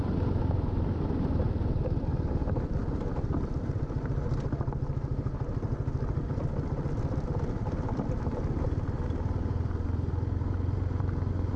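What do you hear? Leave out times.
Motorcycle engine running under way.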